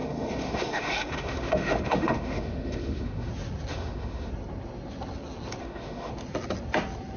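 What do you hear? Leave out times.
Handling noises from gloved hands.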